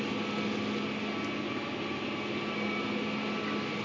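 Case IH Magnum tractor's diesel engine running steadily under load while pulling a soil finisher at about 7 mph, heard from inside the cab: a constant drone with a steady low hum.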